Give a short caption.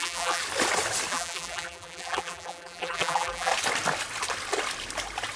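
A dog wading through a shallow creek, its feet splashing and sloshing in the water with irregular steps.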